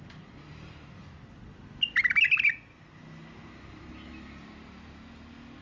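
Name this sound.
bulbul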